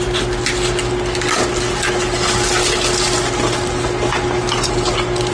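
Light handling of packaging: a cardboard box and a plastic-bagged vacuum accessory being lifted out and turned over, with a few soft clicks and rustles over a faint steady hum.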